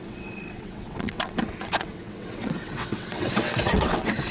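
Car engine idling, heard from inside the cabin as a steady low hum, with a few light clicks and a short hiss and thump near the end.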